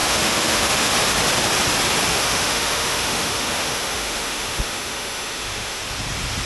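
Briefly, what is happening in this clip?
Steady rush of Machine Falls, a waterfall running heavy with storm water.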